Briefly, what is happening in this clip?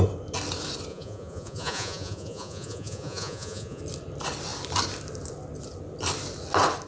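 Hand kneading moist flour dough in a bowl: irregular soft squishing and crunching as the flour is squeezed and pressed together. A few sharper knocks against the bowl.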